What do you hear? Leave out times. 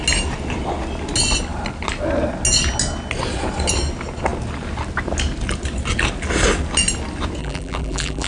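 People eating: chewing and biting, with metal chopsticks and spoons clicking against brass dishes in many short, sharp clinks.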